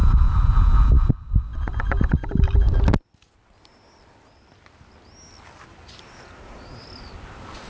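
Invacare Storm 3 power wheelchair's electric seat actuator whining under a low rumble and clicks, cutting off abruptly about two and a half seconds in. After that, only a faint background with a few short bird chirps.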